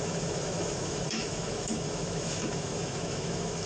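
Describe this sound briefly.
Chicken adobo sizzling in a frying pan.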